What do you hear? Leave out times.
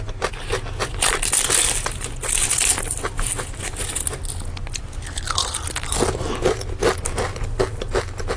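Close-miked eating.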